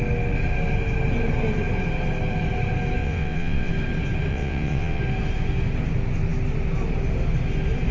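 Delhi Metro Red Line train running, heard from inside the coach: a steady low rumble with a steady electric whine.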